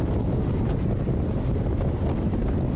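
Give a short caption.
Wind buffeting the microphone over the steady running rumble of a moving passenger train.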